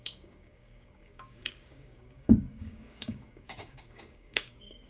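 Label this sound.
soda can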